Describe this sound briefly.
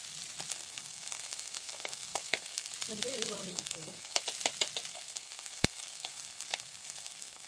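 Fish and sliced onions frying in hot oil in a wok: a steady sizzle, with a metal spatula clicking and scraping against the pan as they are stirred.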